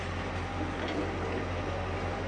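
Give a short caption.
Hydraulic demolition excavators' diesel engines running steadily as their grapples tear into an old masonry and timber building, with scattered knocks and clatter.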